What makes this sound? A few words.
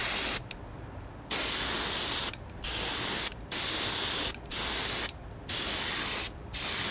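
airbrush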